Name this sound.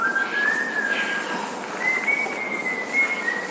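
whistling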